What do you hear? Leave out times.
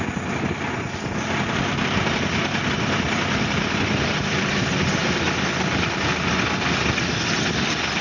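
Sonalika DI-50 RX tractor's diesel engine running steadily as the tractor drives along, heard from the driver's seat.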